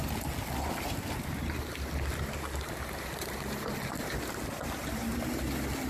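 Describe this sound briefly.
Low engine rumble from cars rolling slowly past at walking pace, among them a Plymouth Prowler with its 3.5-litre V6. Wind is buffeting the microphone.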